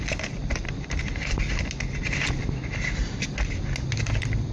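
Small clicks and scrapes of fingers turning a brass SMA connector nut, screwing an antenna extension cable onto a video receiver module's antenna jack.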